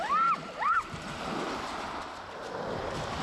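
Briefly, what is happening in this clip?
Small waves washing and breaking onto a pebble beach, a steady hiss that swells and eases.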